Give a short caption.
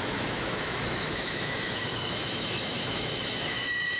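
Band saw running steadily while its blade cuts a striped wooden cutting-board blank fed with a push stick.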